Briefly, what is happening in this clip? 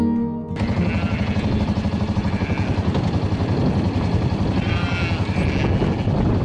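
A slow-moving farm vehicle's engine running with a fast, even pulse, while merino sheep and lambs bleat several times across the mob as it is mustered through long grass.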